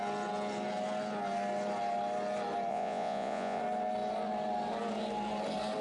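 15 hp outboard motor of a small racing boat running at full throttle, a loud steady high-pitched drone that wavers slightly in pitch.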